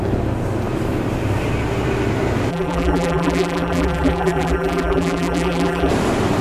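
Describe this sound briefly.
Steady rumble of a train running.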